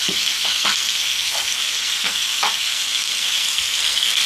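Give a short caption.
Thinly sliced marinated pork sizzling in hot oil on a griddle pan.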